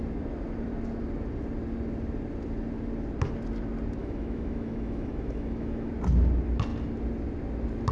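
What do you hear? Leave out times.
A basketball knocking off the backboard and rim and bouncing on concrete during shooting practice.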